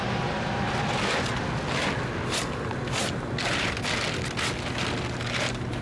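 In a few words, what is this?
tarp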